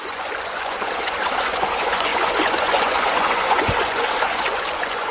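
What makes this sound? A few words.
water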